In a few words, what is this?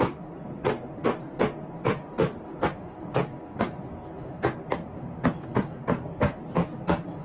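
pop-it toy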